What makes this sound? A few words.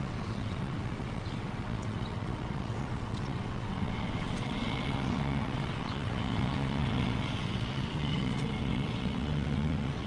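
car engine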